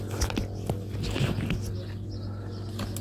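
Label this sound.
chirping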